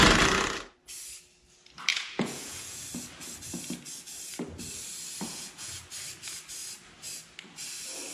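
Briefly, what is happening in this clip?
Cordless impact wrench hammering a bolt, first in a string of short bursts.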